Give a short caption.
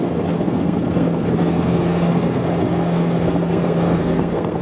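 Abra water taxi's inboard diesel engine running at a steady cruising pace, a constant low hum mixed with the rush of water along the hull.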